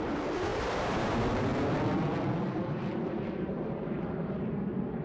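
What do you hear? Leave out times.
Single F-35A Lightning II fighter's jet engine, a Pratt & Whitney F135 turbofan, sounding loud as the jet maneuvers and climbs away.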